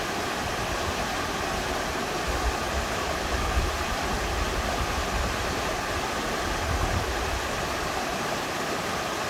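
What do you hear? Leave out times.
Steady rush of a mountain stream.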